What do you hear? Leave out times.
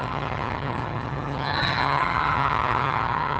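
Indoor volleyball rally in a large gym.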